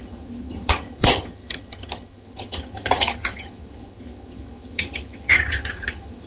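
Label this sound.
fork and bowl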